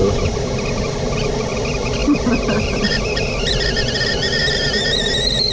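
Whistling kettle coming to the boil: brief squeaky chirps as the whistle tries to sound, then from about halfway a steady whistle that grows louder and slowly rises in pitch.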